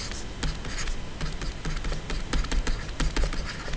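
Stylus writing on a tablet: irregular quick taps and short scratches as letters are drawn, over a low steady hum.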